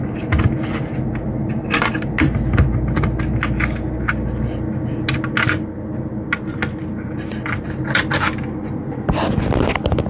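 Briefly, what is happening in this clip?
Irregular small clicks, taps and scrapes of an Acer Aspire ES1-531 laptop being taken apart by hand, its antenna leads and motherboard handled against the plastic and metal case.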